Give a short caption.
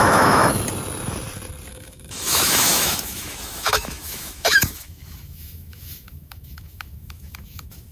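Hot water poured into a cup for coffee, the pitch of the pour rising as the cup fills, with scattered clinks and knocks of camp cookware.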